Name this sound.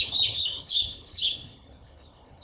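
bird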